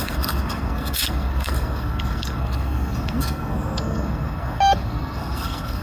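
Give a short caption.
A hand trowel digging and scraping into soil, with a few sharp clicks of the blade.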